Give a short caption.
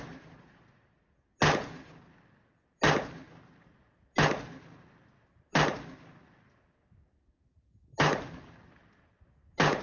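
LMT MRP external-piston rifle with a 14.5-inch barrel, a 5.56 mm carbine, fired unsuppressed in semi-automatic.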